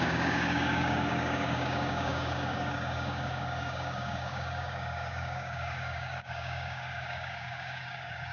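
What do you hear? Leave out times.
Sonalika tractor's diesel engine running steadily.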